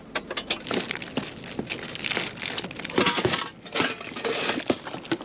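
Plastic bags crinkling and rustling, with irregular clicks and knocks as hands rummage through a packed storage compartment and shift tins and a metal pot.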